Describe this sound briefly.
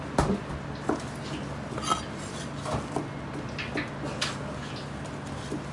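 Chinese cleaver knocking and tapping on a plastic cutting board while long onion is cut on the bias and the pieces are handled, irregular knocks and clicks with two louder ones, over a steady low hum.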